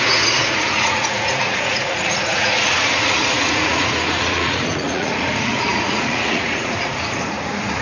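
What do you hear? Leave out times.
Model train running on the layout's track, a steady whirring of motor and wheels on rails with a higher squealing edge that swells and eases several times.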